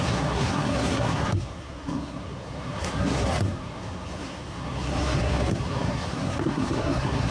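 A fishing boat's engine running steadily under a rush of wake water and wind, which drops away for a couple of seconds about one and a half seconds in. A few sharp knocks sound on deck.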